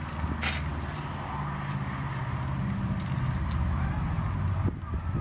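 A motor vehicle engine running with a steady low hum, and one brief scratchy noise about half a second in.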